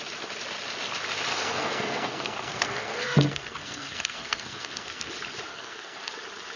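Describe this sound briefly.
Water-powered monjolo hammer working in its cycle: water rushes and spills from its trough.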